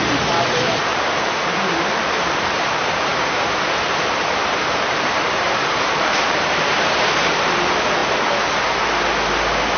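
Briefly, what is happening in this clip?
A steady rushing noise with faint, indistinct voices underneath, typical of a group murmuring prayers together.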